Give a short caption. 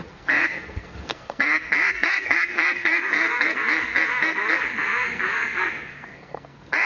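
A hunter blowing a mallard duck call.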